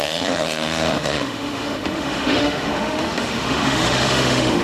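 Sidecar motocross outfit's engine revving hard with a wavering note, then easing off about one and a half seconds in, with a lower, softer engine note later on.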